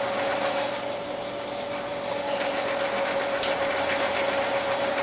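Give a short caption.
Small Jet TL-25 turret lathe running.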